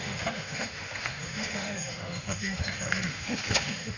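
Indistinct talk of women and small children nearby, no clear words. A sharp click comes near the end.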